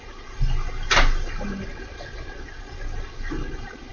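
Hands operating a vintage Webcor reel-to-reel tape recorder: a low thump, then one sharp mechanical click about a second in, over a faint steady hum and rumble from the machine.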